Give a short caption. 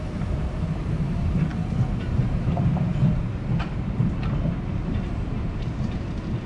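Yale NR035A3 electric stand-up reach truck driving on asphalt: a steady mechanical run over a low rumble, with a few sharp clicks.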